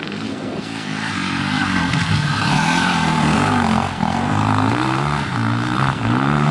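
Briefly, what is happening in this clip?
Enduro dirt bike engines revving up and down, the pitch rising and falling with throttle and gear changes as the bikes pass.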